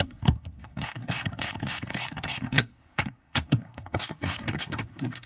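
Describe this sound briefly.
Ratchet wrench clicking in quick runs.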